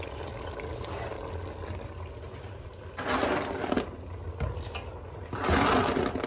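A pot of soup base simmering, with two short noisy pours into it about three and five and a half seconds in, as green beans are tipped into the pot.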